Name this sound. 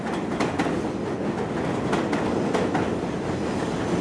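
subway train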